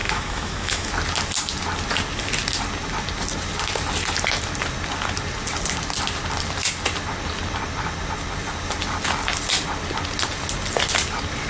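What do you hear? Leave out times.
Extra-long latex gloves being worked on the hands: quiet rubbing and crinkling of the rubber with scattered sharp snaps.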